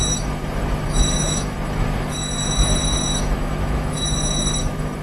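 Multimeter continuity beeper giving a run of short, high-pitched beeps, about four, as its probes touch points on a MacBook Pro A1707 logic board. Each beep marks a near-zero-resistance path to ground, the sign of a short on the board's PP bus rail.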